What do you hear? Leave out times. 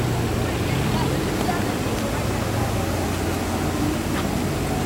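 Car engines running nearby, their pitch wavering and rising as they rev or move off, with people talking in the background.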